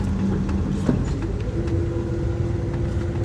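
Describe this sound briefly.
Car running and rolling slowly, heard from inside the cabin.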